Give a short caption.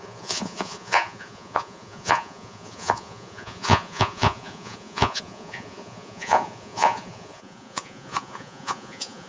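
Kitchen knife chopping onion and bell pepper on a cutting board.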